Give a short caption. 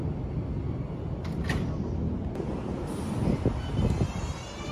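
New York City Subway 7 train rumbling in a station.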